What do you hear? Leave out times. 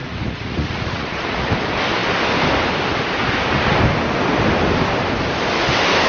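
Shallow surf washing in over a flat sandy beach, with small waves breaking close by.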